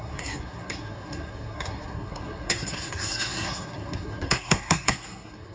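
A metal spoon stirring thick onion and tomato sauce in a stainless steel saucepan. A short run of scraping comes about two and a half seconds in, and a few sharp clinks of the spoon against the pan about four and a half seconds in.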